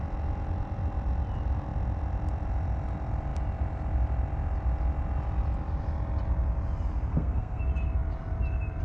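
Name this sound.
boat motor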